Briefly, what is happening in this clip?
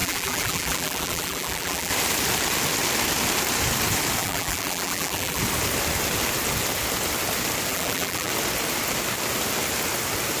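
Floodwater rushing across a paved street, a steady, even rush of water.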